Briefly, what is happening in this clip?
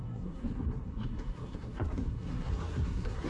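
Low, steady hum of a fishing boat's engine idling, with wind on the microphone and a few light clicks and knocks.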